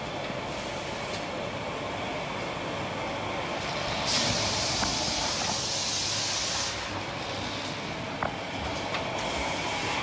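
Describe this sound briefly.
High-speed automatic kitchen towel roll bundle packing machine running: a steady mechanical din of conveyors and rollers.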